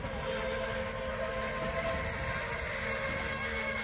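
Freight train moving along the track: a steady rumble with several thin, steady high tones over it.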